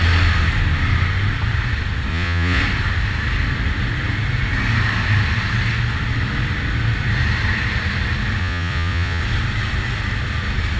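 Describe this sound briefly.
ATV engine running steadily under way, a low drone with a steady higher whine, along with tyre and trail noise.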